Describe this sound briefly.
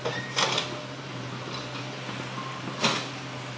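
Hitachi hydraulic excavator's diesel engine running steadily as it works the bucket among logs and soil, with several sharp knocks spread through the work.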